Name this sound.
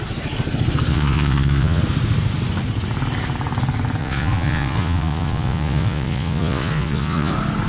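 engine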